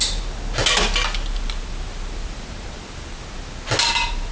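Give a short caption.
Airsoft BBs striking upright tin can lids used as targets: about five sharp metallic clinks at irregular intervals, each with a brief ring, as lids are hit and knocked over. There are a few lighter clinks between them.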